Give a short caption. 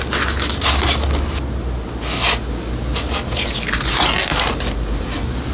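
Packaging being handled and opened: irregular crinkling and rustling.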